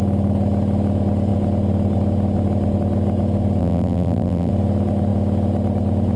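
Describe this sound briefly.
Blueprint Engines 540 big-block Chevy V8 pulling the truck down the road, heard from underneath with the exhaust and road noise close to the microphone. The engine note holds steady.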